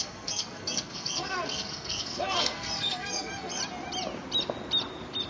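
A bird calling over and over in a fast run of short, high, arched notes, about two to three a second, stopping just before the end. Lower, harsher calls come in between about one and a half and four seconds in.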